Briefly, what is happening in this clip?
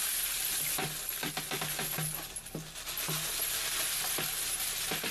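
Wet-tumbled brass cartridge cases, stainless steel tumbling pins and water pouring from a tumbler drum into the plastic basket of a Frankford Arsenal wet/dry media separator.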